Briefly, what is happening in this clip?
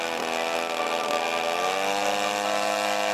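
Engine of a giant-scale RC Stuka model airplane running on the ground while the plane is held by its tail.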